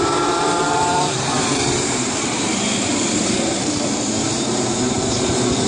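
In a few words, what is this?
go-kart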